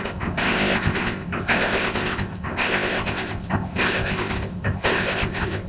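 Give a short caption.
A hand saw cutting at a wooden door frame where it meets the masonry wall, cutting the frame loose for removal.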